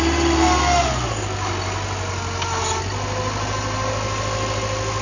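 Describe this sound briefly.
TCM Tomfighter 808A mini wheel loader's engine running under load as the machine scoops and lifts dirt.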